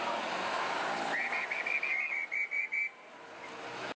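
Noise of a marching street crowd, then a whistle blown in a quick run of short blasts, about four a second, for under two seconds.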